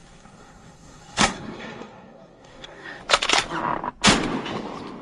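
Two shotgun shots about three seconds apart, the second the loudest. Between them comes a quick clatter of metal clicks as the gun's action is worked to clear a malfunction.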